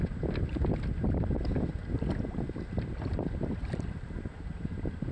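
Gusty wind buffeting the microphone while an open canoe sails, with water splashing and slapping irregularly against the hull.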